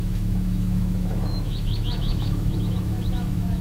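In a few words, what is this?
songbird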